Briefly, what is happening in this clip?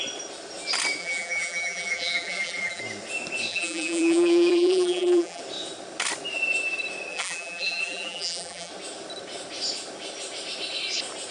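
Forest birds calling.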